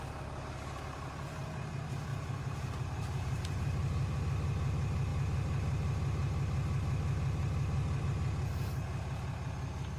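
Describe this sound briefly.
Cummins 6.7-litre inline-six turbo-diesel of a 2021 Ram 2500 idling steadily, heard from outside the truck.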